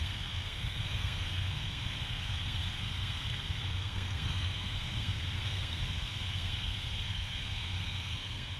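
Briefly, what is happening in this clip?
Motorcycle engine running at road speed with wind rushing over the bike-mounted camera, a low engine rumble under a steady hiss.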